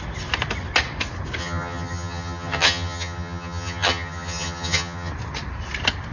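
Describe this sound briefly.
Plastic clips of a BMW X5 kidney grille and its black backing housing clicking as the parts are handled and pressed together.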